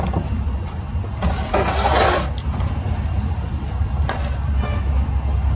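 A pen nib and hand working on drawing paper, heard over a steady low hum. A little over one and a half seconds in there is a click and a short scratchy rustle, with a few faint taps elsewhere.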